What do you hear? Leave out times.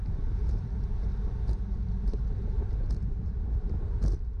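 Wind rushing over a GoPro's microphone on a bicycle at criterium race speed: a loud, steady low rumble with tyre and road noise, and many short sharp clicks and rattles.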